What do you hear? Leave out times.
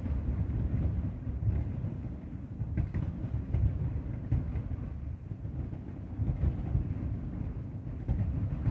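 Aerial fireworks shells bursting in quick succession, their booms running together into a steady low rumble.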